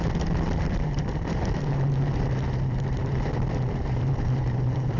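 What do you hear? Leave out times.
Race car's engine heard from inside the cabin, its note rising and falling as the driver accelerates and lifts off.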